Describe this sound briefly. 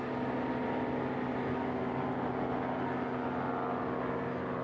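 An engine running steadily, a low drone with a stack of even tones.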